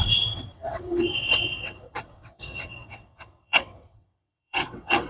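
HP Smart Tank 790 inkjet printer running a copy job: short high-pitched motor whines from the paper feed and print mechanism, with sharp mechanical clicks in between as the page is printed and fed out.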